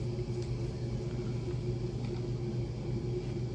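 A steady low mechanical hum that does not change, with a few faint light ticks.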